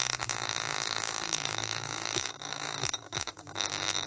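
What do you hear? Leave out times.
JBL portable speaker pushed hard with deep bass, distorted and buzzing, while a golf ball resting on its driver bounces and rattles against it.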